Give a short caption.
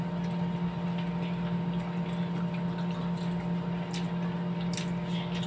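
Chewing and the small clicks and taps of food and utensils being handled at a meal, over a steady electrical hum with several fixed tones that is the loudest sound throughout.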